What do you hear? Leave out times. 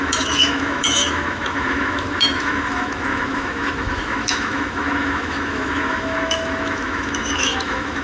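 Metal spoon clinking and scraping against a ceramic plate while scooping up noodles.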